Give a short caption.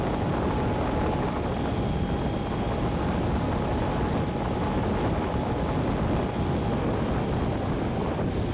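Radio-controlled model plane's motor and propeller running, heard from a camera on board under heavy wind rush on the microphone.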